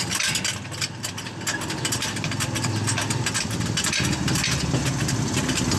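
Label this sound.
engine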